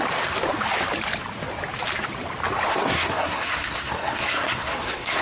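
Shallow river water splashing and sloshing around a person wading and working a fishing net in it, irregular splashes with a sharper one near the end.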